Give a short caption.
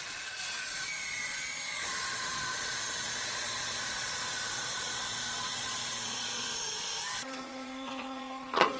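Handheld circular saw cutting through a sheet of plywood, running steadily with a high whine that dips a little under load.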